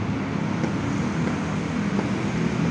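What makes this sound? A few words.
traffic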